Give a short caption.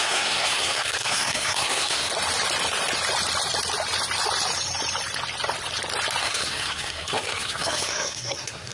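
Water pouring and splashing off a fishing net as it is lifted out of a pond, with caught fish thrashing in the mesh.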